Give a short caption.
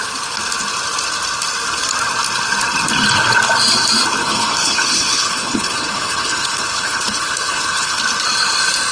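Underwater sound picked up through a camera housing.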